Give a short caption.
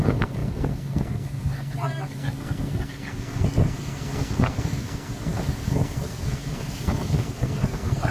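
Motorboat engine running at speed with a steady low hum, under the rush of water and wind buffeting the microphone.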